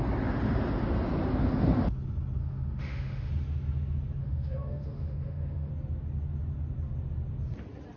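Steady low rumble of a city bus, heard from inside the cabin while riding, starting suddenly about one and a half seconds in and stopping just before the end. Before it, a short stretch of louder, noisier outdoor sound.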